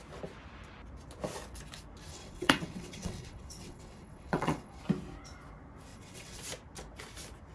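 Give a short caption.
Objects being handled: scattered light clicks and taps.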